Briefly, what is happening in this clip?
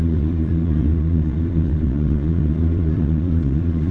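Steady low rumble inside the cabin of a Boeing 737-700 in flight: its CFM56-7B turbofan engines and the airflow over the fuselage, heard from a window seat by the wing.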